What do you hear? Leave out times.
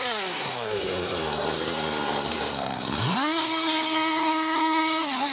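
Large chainsaw cutting into the base of a big tree trunk during felling.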